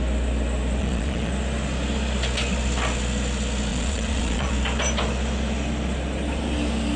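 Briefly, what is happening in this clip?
Kobelco SK135SR crawler excavator's diesel engine running steadily while it digs, with a handful of sharp knocks.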